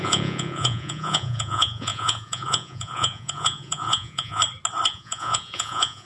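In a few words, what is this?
metal object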